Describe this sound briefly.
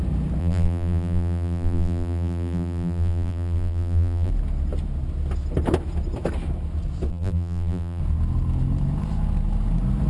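Jeep engine running under load as it drives over rough ground, its pitch rising and falling repeatedly with the throttle.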